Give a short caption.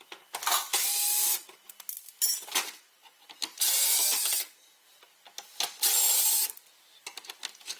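Cordless drill/driver backing out the fasteners of a car's plastic undercarriage cover in about a dozen short runs, some winding up with a rising whine, with pauses between.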